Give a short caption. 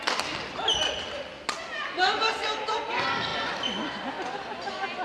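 Badminton rally on a wooden gym floor: sharp racket strikes on the shuttlecock and sneakers squeaking as players move, with voices echoing in the hall.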